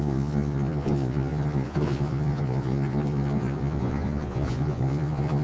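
Fishing charter boat's engine running with a steady drone, its pitch dipping briefly about three and a half seconds in.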